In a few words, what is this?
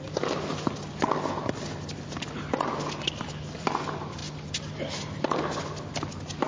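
applause, tennis ball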